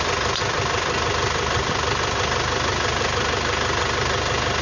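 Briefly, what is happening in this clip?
A motor running at a steady speed: an even, unchanging drone.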